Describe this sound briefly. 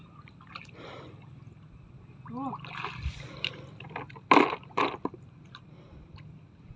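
Muddy water sloshing and splashing as hands grope through a shallow ditch bed for freshwater clams and snails.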